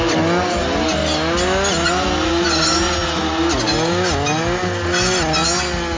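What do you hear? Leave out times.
Two-stroke brush saw (clearing saw) engine revving up and down over and over as its blade is swung through brush and small trees.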